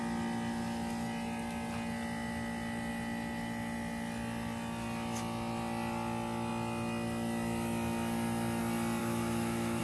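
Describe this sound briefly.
1996 Goodman 4-ton Desert Series heat pump outdoor unit running through its defrost cycle, a steady mechanical hum.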